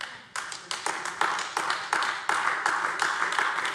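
Applause: a group of people clapping, the claps building over the first second and carrying on steadily.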